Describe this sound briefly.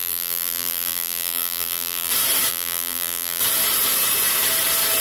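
Sawmill band saw running with a steady high hiss as it saws koroi timber.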